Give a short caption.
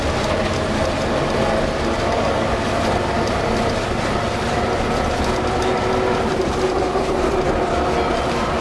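Engine and road noise heard from inside a moving van: a steady low rumble, with a whine that slowly rises in pitch as the van gathers speed.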